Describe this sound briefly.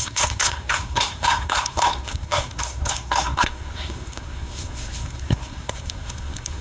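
A utensil stirring and beating in a bowl.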